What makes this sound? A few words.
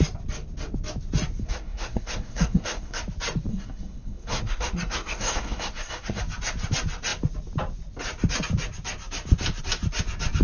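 woodworking hand tool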